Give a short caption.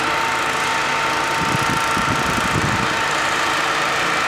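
Fire engines running steadily with a constant mechanical hum, with indistinct voices in the background.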